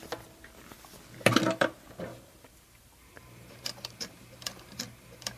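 Weaver 303 industrial leather sewing machine stitching slowly in reverse. Its servo motor hums steadily while the needle mechanism ticks about three times a second, starting a little past halfway. A couple of knocks from handling the machine come about one and a half seconds in.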